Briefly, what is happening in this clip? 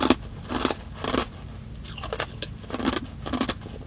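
Ice being chewed close to the microphone: a long run of sharp, irregular crunches.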